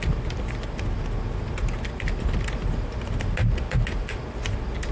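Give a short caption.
Continuous typing on a CIY Tester68 mechanical keyboard fitted with 'Ender' silent frankenswitches (Holy Panda clone housings with Zifriend Panda stems). The keystrokes come in a steady, dense stream and sound mostly low in pitch.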